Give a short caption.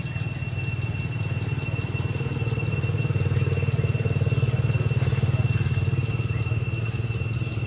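A motor running steadily.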